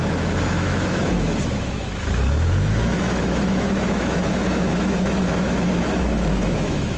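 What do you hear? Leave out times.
Diesel engine of an Escorts F17 pick-and-carry crane running steadily while it hoists and swings a heavy cable drum, its engine speed shifting a few times as the lift is worked.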